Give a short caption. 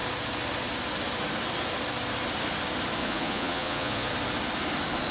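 Small petrol engine on a fibre-blowing equipment trailer running steadily at a constant speed, with a steady hiss over it.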